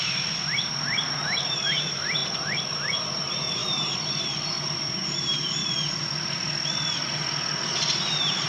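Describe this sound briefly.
Outdoor evening ambience: small birds chirping in quick short series again and again, over a steady high-pitched whine and a low hum.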